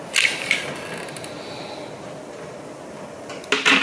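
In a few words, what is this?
power drill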